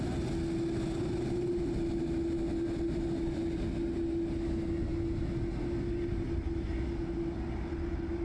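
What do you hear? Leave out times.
Boeing 787-8 airliner's jet engines at takeoff power as it rolls down the runway: a loud, steady jet roar with a steady tone running through it.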